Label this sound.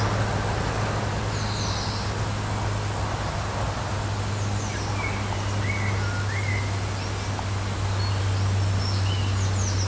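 birds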